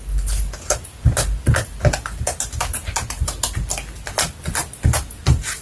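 White slime with foam clay mixed in, kneaded, pressed and stretched by hand, giving an irregular run of sharp clicks, several a second.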